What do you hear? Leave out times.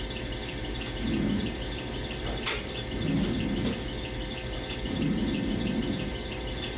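Electric rolling mill running with a steady hum while hot steel is fed through its rollers, with occasional light knocks as the bar is turned and rolled again.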